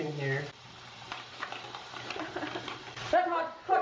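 Tap water running from a bathroom faucet into a sink and splashing over hands being washed, a steady hiss with small splashes. It breaks off suddenly near the end.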